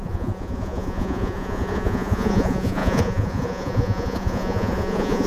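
Mountain bike rolling fast down a concrete path: wind rushing over the helmet or chest camera's microphone and tyre noise on the concrete, with a couple of sharp knocks from bumps. A faint steady hum comes in about halfway through.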